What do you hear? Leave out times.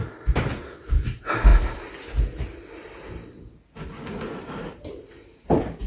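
Handling noise: irregular light knocks, low thumps and rubbing as a phone camera is moved and a hand touches a wooden model diorama.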